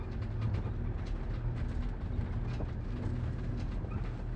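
Campervan driving slowly along a gravel track, a steady low engine and tyre rumble heard from inside the cab, with light scattered crackles from the gravel under the tyres.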